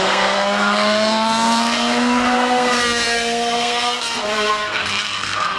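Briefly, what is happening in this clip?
Peugeot 306 Maxi rally car's four-cylinder engine at full throttle on a hill-climb run. The pitch climbs steadily through each gear and drops back at every upshift.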